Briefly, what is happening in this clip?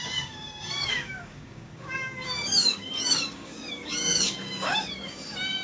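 A group of hungry month-old kittens meowing over one another without pause, in high calls that rise and fall.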